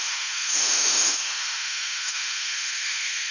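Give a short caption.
Handheld electric angle grinder with its disc grinding a stone statue: a loud, hissing grind of the disc on stone.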